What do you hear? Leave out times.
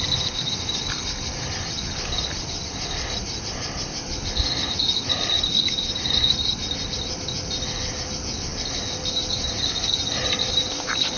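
Summer insects chirring steadily, a high continuous drone that swells and fades at times.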